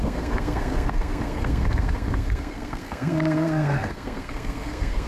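Mountain bike rolling over loose dirt and gravel: a rough tyre rumble with scattered clicks and rattles from the bike. About three seconds in, a short steady-pitched hum from the rider.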